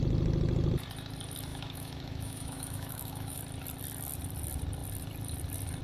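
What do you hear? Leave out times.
Minimax 1100R ultralight's engine running steadily at low power while taxiing, propeller turning.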